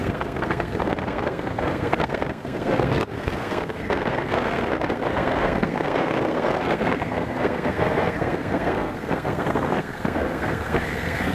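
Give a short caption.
Yamaha Wildstar V-twin cruiser motorcycle riding at road speed, heard as a steady rush of wind buffeting the handlebar-mounted microphone with the engine running beneath it.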